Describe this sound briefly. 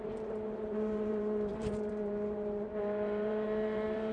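Honda Civic Type R FD2's 2.0-litre four-cylinder VTEC engine and exhaust under way in a road tunnel.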